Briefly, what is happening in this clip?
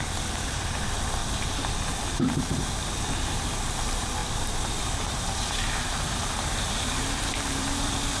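Jalebi batter deep-frying in hot oil in a pan: a steady sizzle throughout, with a few light clicks.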